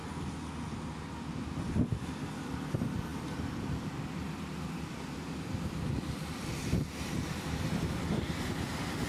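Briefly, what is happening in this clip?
Chiltern Railways class 165 and 168 diesel multiple units running through a station.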